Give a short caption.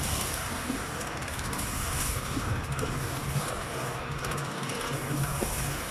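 Wind buffeting the microphone with a steady rolling rumble, as from a bicycle ridden along a paved promenade.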